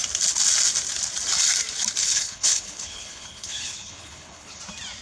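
Leaves and twigs of a shrub rustling as a young macaque climbs and hangs in it, loudest in the first three seconds with a couple of sharp snaps. Small birds chirp faintly in the quieter second half.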